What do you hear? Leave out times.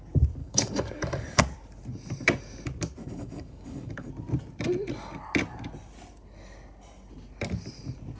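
Lego minifigures being set down and pressed onto the studs of a Lego baseplate, giving irregular small plastic clicks and taps with occasional handling knocks.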